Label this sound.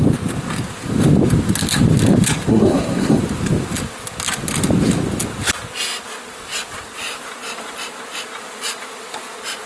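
honeybees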